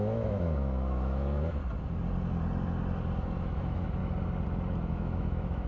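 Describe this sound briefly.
Motorcycle engine running under way, heard from the rider's position.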